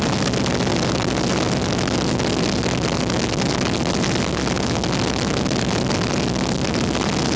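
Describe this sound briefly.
Vintage open-cockpit biplane in flight: its piston engine and propeller run with a loud, steady drone, mixed with wind rushing over the open cockpit.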